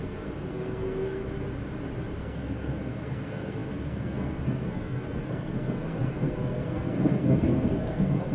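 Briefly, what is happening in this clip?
A train approaching on the rails.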